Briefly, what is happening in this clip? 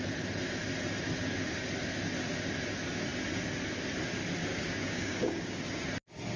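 Band sawmill running and sawing a teak log, a steady hissing whine of blade and motor.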